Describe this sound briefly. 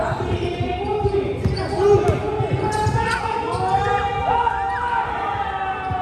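A basketball bouncing and players' shoes moving on a hard court during a game, under steady talking and calling out from players and onlookers.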